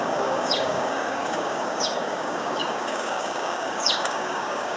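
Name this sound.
hummingbird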